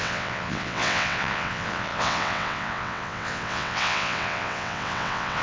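Ice hockey play: skate blades scraping and hissing on the ice, with four or five sharp clacks of sticks and puck a second or so apart.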